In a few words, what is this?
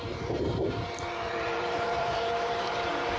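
RC boat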